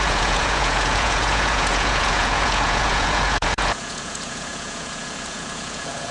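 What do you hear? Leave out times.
Vehicle noise in abrupt spliced segments. A low engine hum comes first.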